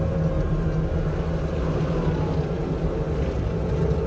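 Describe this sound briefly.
Forestry mulcher running steadily, its engine and spinning cutter head heard from inside the cab as it grinds brush and saplings.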